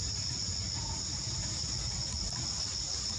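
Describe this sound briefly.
Steady, high-pitched chorus of insects with a fine pulsing trill, over a low rumble.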